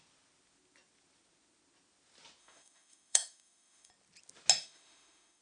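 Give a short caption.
Utensils tapping, scraping and clinking against a ceramic plate as roast vegetables and a cod fillet are plated with silicone tools and chilli sauce is spooned on with a metal spoon.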